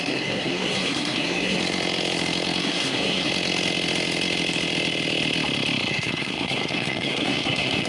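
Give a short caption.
Chainsaw cutting juniper trees.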